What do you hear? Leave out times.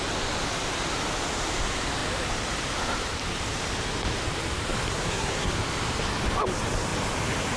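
Steady rush of the Mae Ya waterfall, an even roar of falling water, with wind gusting on the microphone.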